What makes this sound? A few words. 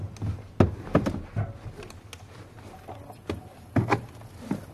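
footsteps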